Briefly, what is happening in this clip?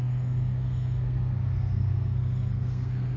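A loud, steady low hum held at one unchanging pitch, over a faint low rumble.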